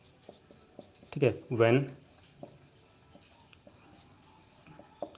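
Marker pen writing on a whiteboard in short, quick strokes, with a few light clicks of the pen tip against the board.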